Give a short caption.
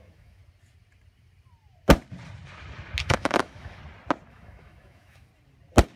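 Aerial firework shells bursting with loud booms.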